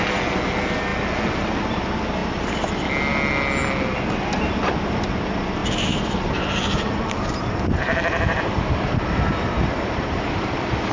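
Sheep bleating several times, short wavering calls, over the low steady running of a jeep's engine. A few sharp knocks come about two-thirds of the way through.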